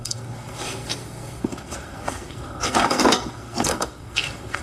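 Light clinks and knocks of a power steering reservoir filter and its coiled metal spring being set down, with a cluster of clatter about three seconds in and another knock just before four seconds.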